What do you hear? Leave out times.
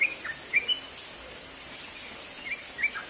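Yellow-vented bulbul singing in short bursts of rapid, tumbling chirps, the quick run that bird keepers call ropel.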